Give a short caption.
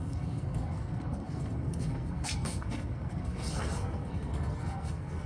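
Walking sounds on pavement over a steady low rumble, with a few scattered light clicks.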